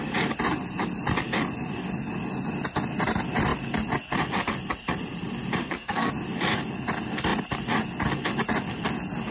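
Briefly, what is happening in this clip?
Heat gun switched on, its fan blowing hot air over a wet acrylic pour to raise cells; it starts abruptly and runs steadily as an uneven rushing noise.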